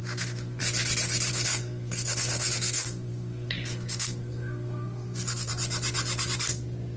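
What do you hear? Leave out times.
Hand nail file rasping across fingernails in quick, irregular back-and-forth strokes, with a couple of short pauses.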